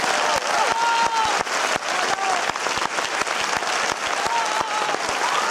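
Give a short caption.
Large audience applauding steadily.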